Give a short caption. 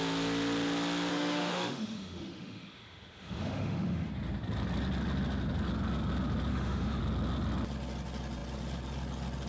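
Twin-turbo 427 cubic inch LS V8 on race pipes, running a full-throttle pull on a chassis dyno: revs climb with a rising turbo whistle.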